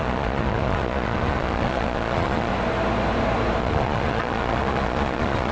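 Steady vehicle noise: a constant rushing sound over a low hum, with no distinct events.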